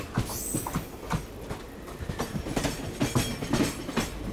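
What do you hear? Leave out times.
Moving passenger train heard on board: a steady low rumble with many irregular clattering knocks as the coach wheels pass over rail joints.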